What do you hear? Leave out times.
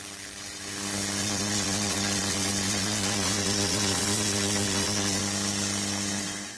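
Slayer-exciter Tesla coil running, its small spark discharge giving a steady buzz and hiss.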